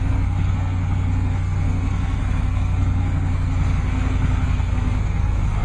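A vehicle engine idling steadily, a low even hum with a fixed pitch.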